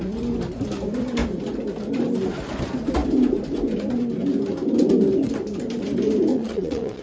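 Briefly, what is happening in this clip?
Racing pigeon cocks cooing in their nest boxes, many rolling coos overlapping without a break, the cocks' display on being shown their hens.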